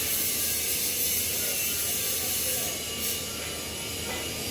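TIG welding on chrome 5 alloy steel pipe: a steady hiss from the arc and shielding gas over a constant low electrical hum, with a brief louder flare a little after three seconds in.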